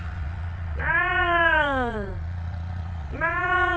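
ATV engine running steadily with a low hum. Over it come two long calls, each falling in pitch, the first about a second in and the second near the end.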